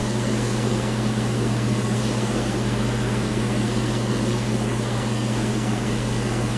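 Steady low hum over a faint hiss, even in level with no changes.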